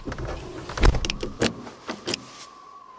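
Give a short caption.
Car trunk lid being pulled down and slammed shut.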